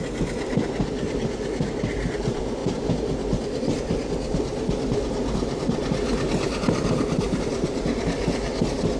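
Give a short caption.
Passenger train coaches of the Boat Mail Express running at speed, heard from the open side of the coach: a steady rumble with regular clacks of the wheels over rail joints.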